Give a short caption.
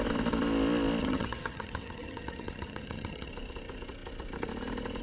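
Dirt bike engine under way, its revs rising and falling with the throttle.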